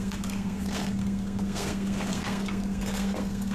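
Clothes hangers clicking and scraping on a rail, and shirts rustling as they are handled: a string of short, irregular clicks and rustles over a steady low hum.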